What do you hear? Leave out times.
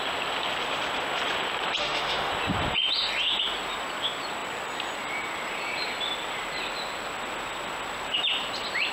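Small wild songbirds chirping and calling over a steady background hiss.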